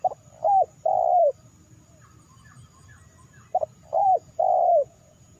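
Spotted dove cooing: two three-note phrases, each a short note, a second note and a longer final note that falls in pitch, about three and a half seconds apart.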